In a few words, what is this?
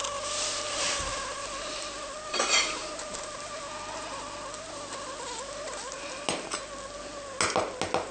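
crackling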